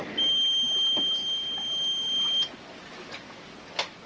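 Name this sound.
alarm buzzer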